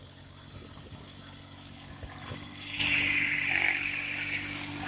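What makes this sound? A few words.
tractor engine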